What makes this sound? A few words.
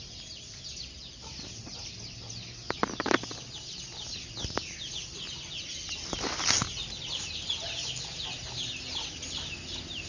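rooster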